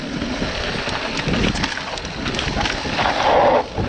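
Mountain bike rolling over a dry dirt singletrack: tyre noise on the dirt with scattered clicks and rattles from the bike, and wind on the microphone.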